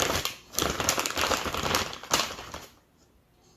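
Packaging crinkling and rustling as items are rummaged through and handled, in short uneven rustles that cut off suddenly about two and a half seconds in.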